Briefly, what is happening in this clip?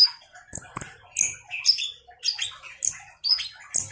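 Male kolibri ninja (Van Hasselt's sunbird) singing vigorously: a long, unbroken run of rapid high-pitched chirps and short trills.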